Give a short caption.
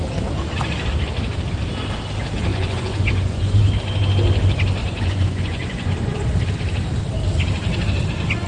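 Young bulbul giving short, sharp, high chirps, repeated at irregular intervals.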